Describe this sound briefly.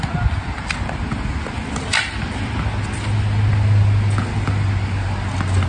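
Tennis ball being hit against a stone wall and bouncing on wet ground: a string of sharp, irregular pops from racket, wall and ground.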